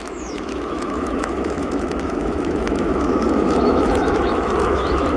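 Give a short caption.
Jet noise from the Rolls-Royce Trent XWB turbofans of an Airbus A350-900 on final approach.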